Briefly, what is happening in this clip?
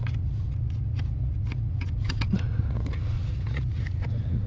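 Clicks and rustling as the old, debris-clogged cabin air filter is worked out of its housing under the dashboard of a 2008 Fiat Grande Punto.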